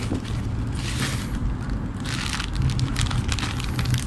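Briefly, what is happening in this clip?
Cardboard box flaps being handled and a plastic bag crinkling as an item is lifted out: irregular rustling and crinkling.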